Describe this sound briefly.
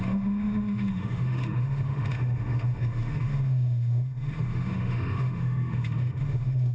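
Rally car engine at full race pace heard from inside the cabin, very loud, its note rising and dropping again and again as the car accelerates and backs off through the stage.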